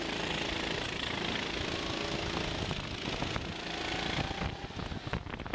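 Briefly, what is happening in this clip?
Go-kart engine running at racing speed with wind buffeting the microphone, its pitch rising and falling as the kart accelerates and lifts off through the corners.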